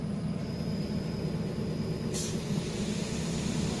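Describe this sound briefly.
Industrial wide belt sander for metal running steadily.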